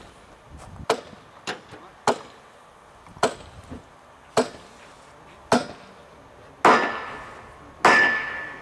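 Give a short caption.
Hand track tools striking during track laying.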